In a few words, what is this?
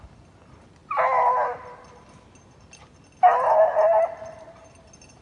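dog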